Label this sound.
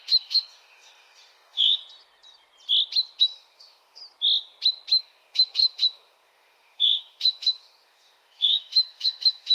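songbird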